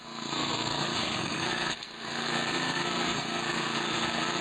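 Small engine of a hydraulic rescue tool's power unit running steadily while hydraulic cutters close on a car's roof pillar, with two brief drops in sound, one just after the start and one about two seconds in.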